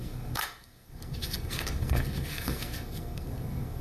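Handheld paper tag punch snapping shut through cardstock about half a second in, followed by light paper rustling and small taps on the table.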